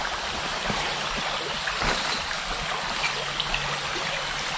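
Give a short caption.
Shallow creek riffle running over rocks, a steady babble of flowing water, with a couple of brief knocks.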